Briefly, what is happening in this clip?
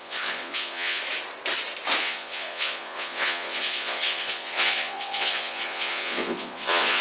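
Charcoal fire crackling and popping in a metal barbecue firebox.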